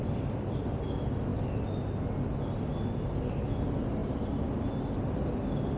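A steady, dense low rumble of background noise, with short, faint high chirps scattered through it, like small birds calling.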